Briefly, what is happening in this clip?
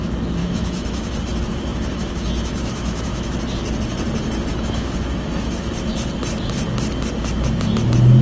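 Graphite pencil scratching on sketchbook paper in quick hatching strokes.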